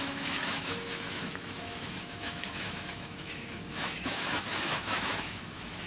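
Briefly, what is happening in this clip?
Rubber grooming brush rubbing through a cat's fur in repeated strokes.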